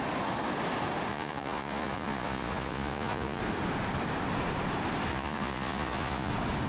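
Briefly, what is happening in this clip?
Ocean surf breaking and washing on a beach: a steady rush of water that swells several times as waves come in.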